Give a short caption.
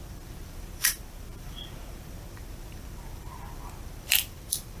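Roasted chestnut shells cracking between the fingers as they are peeled.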